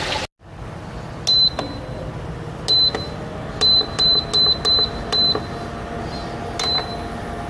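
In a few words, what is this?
induction cooker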